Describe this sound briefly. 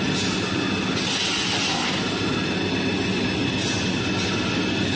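Toilet paper and kitchen towel rewinding line running, the paper web feeding off the unwind stand: steady machine noise with a few short hisses.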